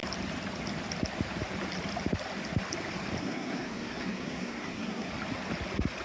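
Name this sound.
creek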